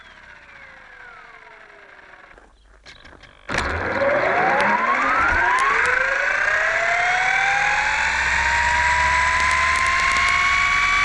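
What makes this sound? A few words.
model airplane motor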